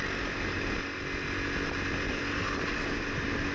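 Bajaj Pulsar 180's single-cylinder engine running steadily as the motorcycle cruises along a highway, with wind noise on the microphone.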